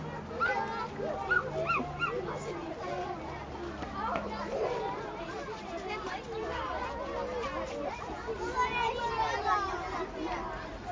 Prague, schoolkids crossing the street
About 160 young children on a school excursion crossing the street with the help of their teachers. Queueing up, they block the crossroads, monumenting for the rights of all future pedestrians.